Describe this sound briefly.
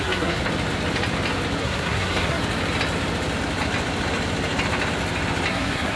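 Crawler-mounted water well drilling rig at work, its engine running steadily and loudly with a continuous mechanical drone and no let-up.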